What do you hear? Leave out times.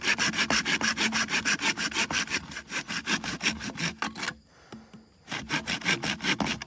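A hand saw cutting through a green bamboo tube in quick rasping strokes. The sawing comes in runs.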